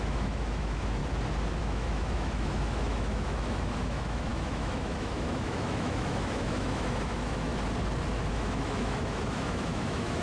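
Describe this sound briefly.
Wind rushing over the microphone on the outer deck of a ferry under way, over the steady rush of the ship and its wash.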